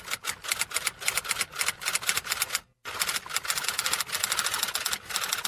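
Rapid, irregular clicking, like keys striking, several strokes a second. It cuts off suddenly about two and a half seconds in and starts again a moment later.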